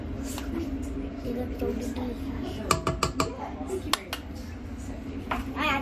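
Kitchen utensils clinking against a metal mixing bowl, with a quick cluster of sharp clinks about two and a half seconds in, over a steady low hum.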